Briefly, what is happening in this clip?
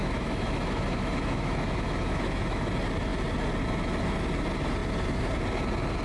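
Helicopter engine and rotor noise heard from inside the cabin in flight: a loud steady drone with a few constant whining tones.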